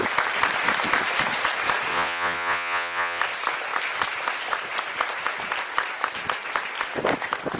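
An audience applauding, many hands clapping together. The clapping is dense at first and thins toward the end to fewer, more separate claps.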